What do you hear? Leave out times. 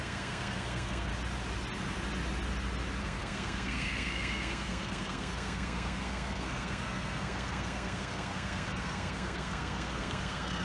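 Engine of a parked police emergency-service truck idling with a steady low hum, over the noise of street traffic.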